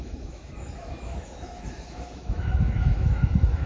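Overhead-line maintenance rail vehicle approaching, its low rumble growing much louder about two-thirds of the way through, with a faint steady whine coming in at the same time.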